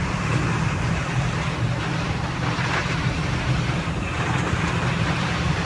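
Steady drone of a moving vehicle's engine heard from inside the cab, with the hiss of tyres on a wet road and rain and wind over it during a rainstorm.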